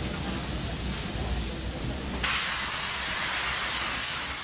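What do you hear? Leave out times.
Steam train carriage rolling along with a steady low rumble.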